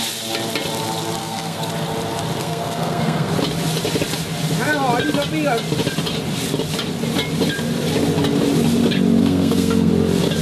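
A hot wok sizzling steadily over a gas burner. From about halfway through, tofu and shallots fry in it while a metal spatula scrapes and taps against the wok in repeated sharp clinks.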